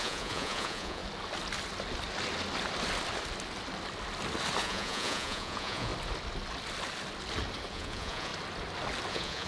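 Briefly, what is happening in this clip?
Wind buffeting the microphone and waves washing, under the steady hum of a center-console boat's twin outboard engines running through choppy inlet water.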